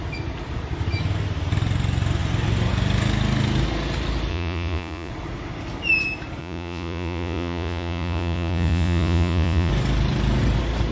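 Motorcycle engine running while riding, heard from on the bike, with tyre and water noise from a wet, partly flooded road. The engine grows louder for a couple of seconds early on and again in the second half. A short high chirp comes about six seconds in.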